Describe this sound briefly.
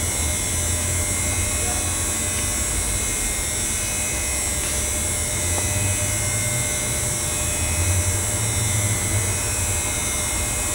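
Steady electrical hum and hiss with a low rumble underneath, no distinct event standing out.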